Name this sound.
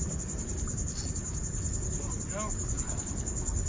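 insects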